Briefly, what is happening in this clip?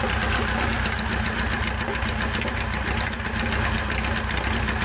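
Kawasaki KZ1000's air-cooled inline-four idling steadily through a one-off custom exhaust, with a deep low note.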